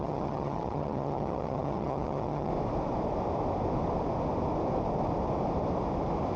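Steady rush of fast-flowing floodwater from a river in flood, an even noise with no breaks.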